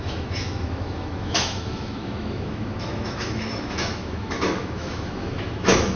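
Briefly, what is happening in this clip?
Scattered light metal clicks and taps as a round-knob lockset's steel mounting plate and lock body are handled and seated against a door.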